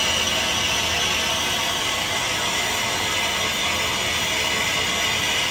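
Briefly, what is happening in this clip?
Steady hiss of steam from a standing steam locomotive, LMS Ivatt Class 2MT No. 46521: an even rushing noise that does not change in level.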